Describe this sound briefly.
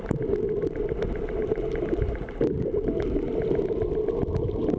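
Muffled underwater sound from a camera submerged in the sea: a steady low rumble of moving water with irregular low pulses and some bubbling.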